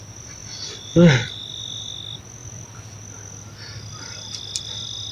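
Crickets trilling steadily at night in two high, unbroken tones. A short, loud voice-like sound cuts in about a second in.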